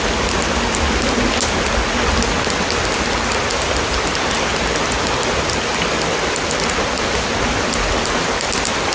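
Steady hiss of water outdoors, sprinkled with many scattered light ticks and clicks.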